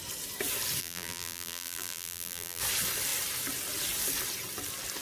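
Chopped tomatoes sizzling in hot oil with fried onions and spices in a clay karahi, stirred with a wooden spatula, with a few faint taps.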